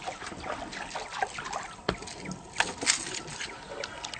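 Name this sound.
fishing lure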